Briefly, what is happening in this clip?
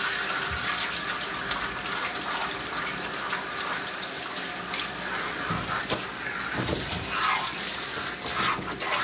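Water running steadily from a handheld hose sprayer as it rinses a dog's wet coat in a grooming tub.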